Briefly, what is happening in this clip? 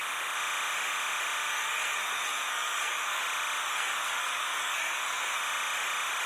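Steady, unchanging hiss with a constant high-pitched hum running through it.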